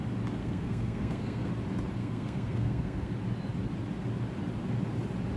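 A steady low drone hums in the background, with a few faint light clicks and scratches of a fingernail picking at the clear seal sticker on a phone box.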